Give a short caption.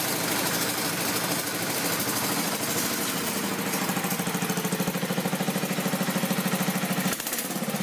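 Sears garden tractor's small gasoline engine running steadily.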